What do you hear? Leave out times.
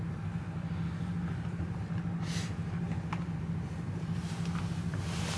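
Steady low mechanical hum, like a motor or engine running nearby.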